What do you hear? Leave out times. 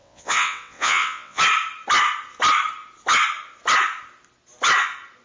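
Boston Terrier puppy barking.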